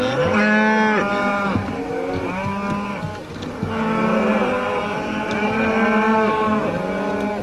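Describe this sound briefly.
A herd of beef cattle mooing and bawling without pause, many calls overlapping.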